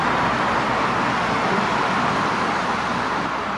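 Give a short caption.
Road traffic on a busy main road: a steady wash of tyre and engine noise.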